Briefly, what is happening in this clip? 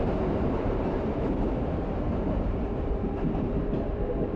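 R188 subway train standing at the platform with its doors open, its onboard equipment humming steadily, with a thin tone that slowly rises in pitch.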